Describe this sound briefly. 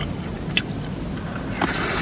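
Close-up sound of someone eating animal-style fries.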